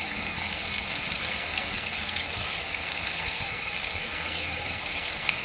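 Water running steadily from the automatic fill line into a plastic ice cube tray used as a chicken waterer, as the system tops the dish off with fresh water.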